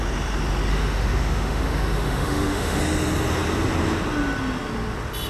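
City bus driving past close by: a low engine rumble with a whine that slides down in pitch as it pulls away, over steady traffic noise.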